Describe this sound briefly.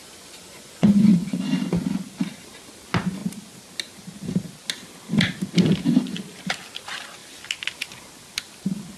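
Hands working on a satellite receiver's sheet-metal case with a screwdriver: irregular clicks, taps and scraping.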